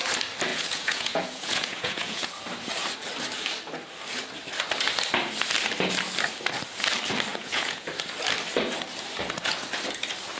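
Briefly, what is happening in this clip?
Footsteps climbing a staircase, mixed with a steady rustle and many small clicks and knocks from the handheld camera being carried along.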